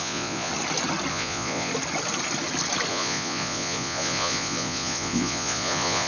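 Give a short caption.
Shallow stream water running and trickling steadily around the legs of someone wading in it.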